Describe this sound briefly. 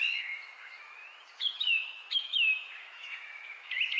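Birds chirping and singing: a busy, continuous run of short chirps, trills and quick rising and falling whistles.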